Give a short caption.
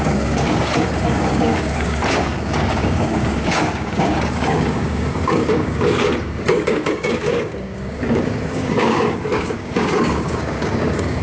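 JCB JS205 tracked excavator working on broken rock: the diesel engine and hydraulics running steadily, with irregular clanks and knocks of steel on stone.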